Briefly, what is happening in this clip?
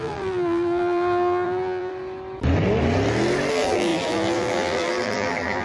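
Drag-racing car engine running hard down the strip, its pitch climbing and dropping as it shifts.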